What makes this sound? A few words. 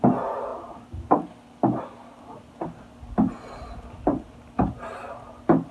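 breathing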